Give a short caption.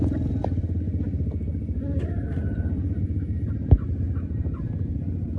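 An engine running steadily, a low rumble of rapid even pulses.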